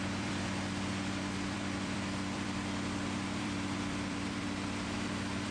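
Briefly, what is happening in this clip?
Heavy engines of salvage machinery running steadily at an even pitch, a constant low drone.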